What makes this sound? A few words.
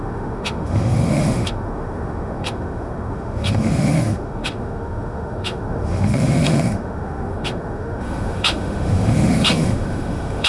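snoring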